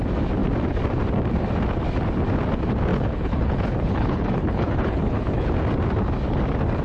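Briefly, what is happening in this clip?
Loud, steady wind rushing over the microphone held out of the door of a passenger train running at speed, with the train's running noise mixed in.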